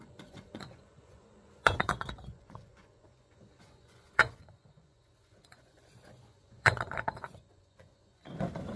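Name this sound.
bricks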